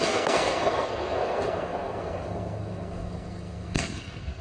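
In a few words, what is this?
fireworks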